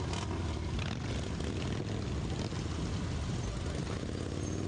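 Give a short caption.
Motorcycle engines running, a steady low rumble.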